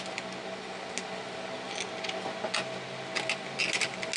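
Light plastic clicks and taps from handling a mini wireless keyboard's battery compartment and its BL-5C lithium-ion battery. The clicks are sparse at first and bunch into a quick run of clicks near the end.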